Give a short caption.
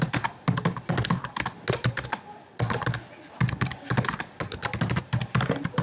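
Typing on a MacBook keyboard.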